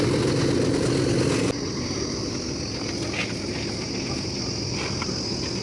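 A concrete mixer's engine running loudly with a fast, even pulse, cut off abruptly about two seconds in. After it, a lower steady outdoor background with the high, constant chirring of insects.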